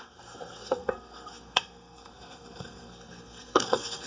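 Light clicks and knocks of small wooden pieces being handled and set down on a scroll saw's metal table: a few separate taps, with a louder cluster near the end, over a faint steady background hum.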